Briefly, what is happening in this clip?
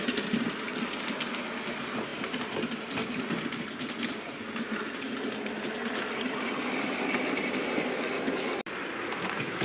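Two Hornby OO-gauge A4 model steam locomotives running on model railway track: a steady motor whirr with rapid small clicks of the wheels over rail joints and points.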